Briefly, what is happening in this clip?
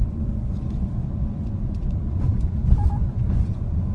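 Road noise inside a moving car: a steady low rumble of engine and tyres, with a faint steady whine and a few short knocks.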